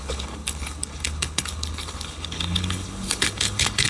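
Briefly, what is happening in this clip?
Hard plastic Kinder Joy egg cases clicking and clacking against each other as hands rummage through a box full of them.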